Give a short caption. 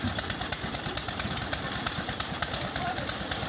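Engine of a trailer-mounted concrete mixer running steadily at a building site's mixing station.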